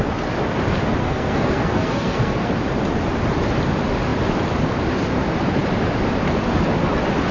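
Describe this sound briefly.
Steady rush of white water from river rapids around an inflatable raft, with wind on the microphone.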